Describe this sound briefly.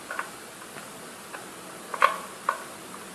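Irregular small clicks and taps of a screwdriver on the terminal screws and connectors of a submersible pump starter's terminal block, as the connections are checked for tightness.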